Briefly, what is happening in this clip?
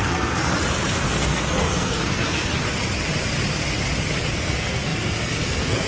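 Steady rush of flowing water in a lazy river, with a low rumble underneath.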